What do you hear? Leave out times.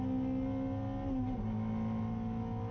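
Toyota MR2's 2ZZ-GE four-cylinder engine heard from inside the cabin, pulling hard through the gears on track.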